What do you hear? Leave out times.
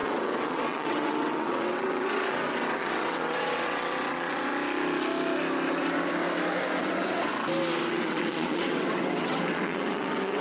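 Engines of speedway stock cars racing on a dirt oval: a continuous engine drone whose pitch rises and falls as the cars accelerate and pass.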